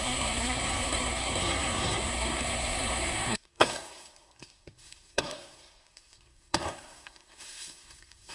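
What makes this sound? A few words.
wood impacts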